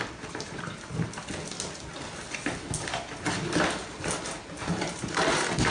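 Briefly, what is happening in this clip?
Puppies play-fighting around a cardboard box: a busy scuffle of paws and claws pattering on the hard floor and the box being knocked about, in many short sharp clicks and knocks.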